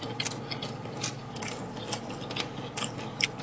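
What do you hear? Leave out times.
Close-up chewing of a chicken Philly sandwich: irregular small mouth clicks and smacks over a steady low hum.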